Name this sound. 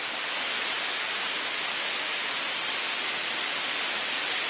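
waterfall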